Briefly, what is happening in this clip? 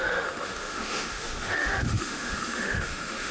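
Specialized Fuse hardtail mountain bike ridden over wet trail roots: steady tyre and trail noise.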